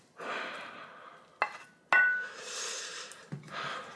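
Heavy breaths in and out through a mouth burning from spicy food, with two sharp clinks of a spoon against a bowl a little after one and a half seconds in, the second one ringing briefly.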